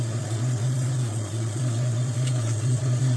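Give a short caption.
Bandsaw motor running with a steady low hum, with a few light clicks of handling.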